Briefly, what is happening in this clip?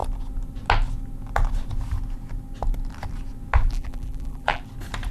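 Silicone bubbles of a rainbow Pop It keyboard-shaped fidget toy being pressed one at a time by fingers, each giving a short, sharp pop.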